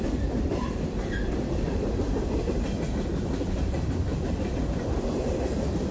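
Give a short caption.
Norfolk Southern freight coal cars rolling past at close range: a steady, loud rumble of steel wheels on the rails.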